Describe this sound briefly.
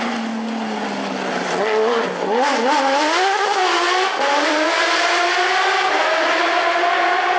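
Porsche 911 rally car's flat-six engine coming off the throttle, its pitch falling as it slows for the corner.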